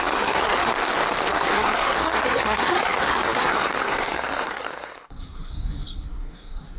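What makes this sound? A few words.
rain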